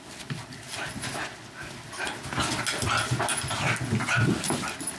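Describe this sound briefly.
Two small terriers, a West Highland white terrier and a Westie–schnauzer cross, play-wrestling: scuffling with growls in irregular bursts.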